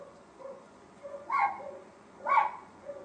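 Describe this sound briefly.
Hens in a nest box clucking.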